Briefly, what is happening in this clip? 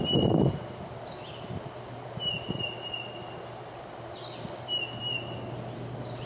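Birds calling.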